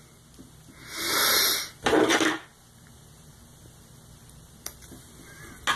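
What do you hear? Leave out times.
Close-up handling noises of fly tying at the vise, as hands and a metal bobbin work fox hair and thread.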